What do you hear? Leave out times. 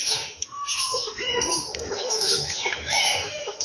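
A flock of house sparrows chirping continuously in dense, overlapping calls, with lower clucking from chickens mixed in.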